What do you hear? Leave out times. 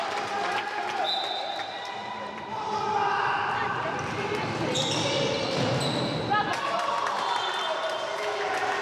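Handball bouncing on a wooden gym floor during play, amid shouting voices of players and onlookers, with the echo of a large sports hall.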